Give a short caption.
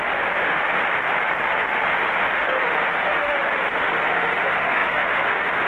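Crowd applauding in a steady, dense clatter, with a few voices shouting over it.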